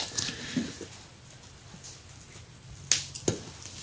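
A few short, sharp clicks of a screwdriver prying at the cover clips on a 1977 MGB seat frame, with two close together about three seconds in, against near silence.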